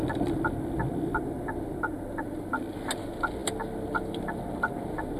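Car turn-signal indicator clicking in an even tick-tock, about three clicks a second, over the low hum of the engine and road noise inside the cabin.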